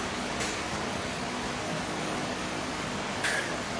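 Steady background room noise, an even hum and hiss with no voice, and a short faint hiss just before the end.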